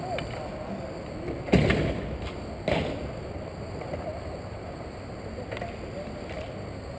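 Roller hockey play: inline skate wheels rolling on the rink surface, with two sharp knocks about one and a half and two and a half seconds in.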